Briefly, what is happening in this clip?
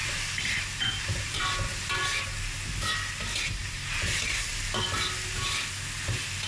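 Stir-frying in a metal wok.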